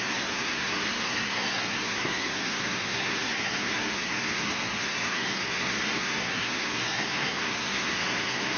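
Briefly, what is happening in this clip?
Vegetable processing line running: a steady rushing noise of air blowers and of water churning in the bubble washer, with a thin steady high whine.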